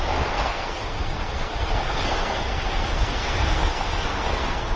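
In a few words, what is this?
ocean waves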